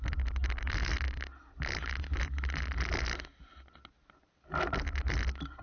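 Stunt scooter wheels rolling over rough asphalt: three stretches of gritty, scraping rumble with short pauses between.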